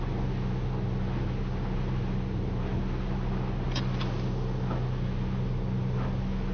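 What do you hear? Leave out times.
Boat engine running at a steady cruising speed while under way, with wind and water noise.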